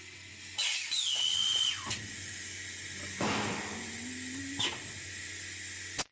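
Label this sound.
blow molding machine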